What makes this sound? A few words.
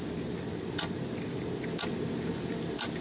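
telephone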